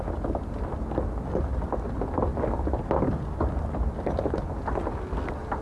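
Low rumble with many irregular knocks and clicks as a 2022 Toyota Tundra TRD Pro pickup rolls along a rough dirt trail. These are tyres going over stones and ruts and the truck jolting, picked up by a camera mounted on the truck's front.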